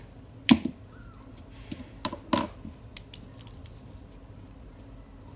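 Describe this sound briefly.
Stationery handled on a desk.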